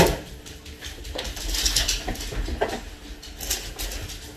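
A pet dog making a few short, soft sounds, spaced about a second apart.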